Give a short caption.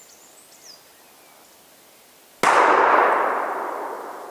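A single shotgun shot.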